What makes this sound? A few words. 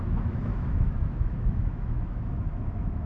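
traffic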